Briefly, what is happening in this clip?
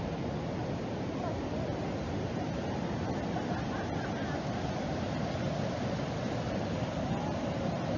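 Whitewater rushing over rock ledges at a waterfall cascade, a steady, unbroken rush of water.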